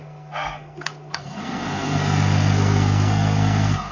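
Panel switches clicking several times, then a loud electric motor hum with a rushing, fan-like noise that builds over about half a second, runs for about two seconds and cuts off suddenly, as if switched off.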